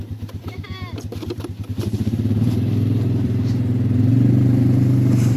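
Engine of the small vehicle towing the sleds: a fast, even putter at first, then opening up and running louder and steadier from about two seconds in as it pulls the sleds away.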